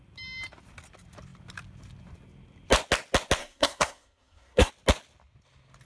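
A shot timer's start beep, then about two and a half seconds later a fast string of six pistol shots and, after a short pause, two more.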